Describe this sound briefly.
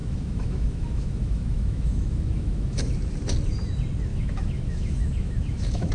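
Outdoor ambience: a steady low rumble.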